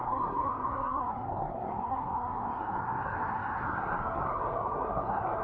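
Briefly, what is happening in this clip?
Wind howling.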